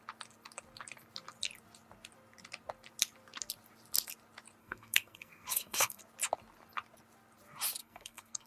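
Close-miked eating of a soft cream-filled glutinous rice cake (chapssaltteok) with yellow-cheese cream: bites and chewing, heard as many short, irregular mouth clicks, with a few louder bites spread through.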